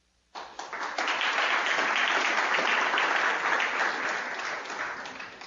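Audience applauding: the clapping starts suddenly about half a second in, holds strong for a few seconds, then dies away near the end.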